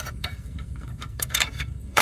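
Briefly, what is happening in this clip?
Metal tools and parts clinking and knocking as they are handled, with several louder sharp strikes spread through.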